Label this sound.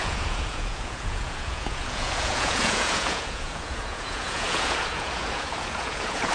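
waves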